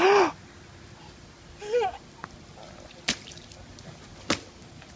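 Rubber rain boots stomping in a shallow puddle on wet asphalt: sharp slapping splashes, two of them about a second apart in the second half. A toddler gives a short loud squeal at the start and a brief babble about two seconds in.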